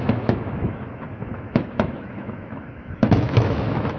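Aerial fireworks shells bursting: a continuous rumble of booms and crackle with sharp bangs every second or so, several close together a little after three seconds in.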